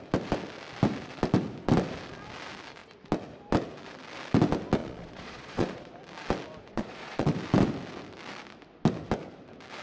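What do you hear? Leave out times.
Aerial firework shells bursting in quick succession during a fireworks display.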